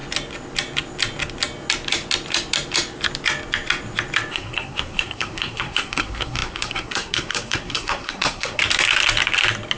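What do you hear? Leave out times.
Keys of a Dierya 60% mechanical keyboard with Outemu Brown tactile, non-clicky switches being pressed.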